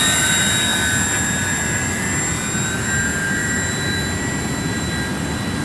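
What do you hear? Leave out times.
Electric motor and propeller of an RC parkflyer Monocoupe 90A model airplane whining in flight.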